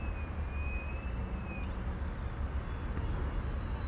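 Small electric motor and propeller of an XK A600 DHC-2 Beaver mini RC plane whining in flight. The thin high whine sinks in pitch, jumps higher about two seconds in, then slowly sinks again, over a low rumble of wind on the microphone.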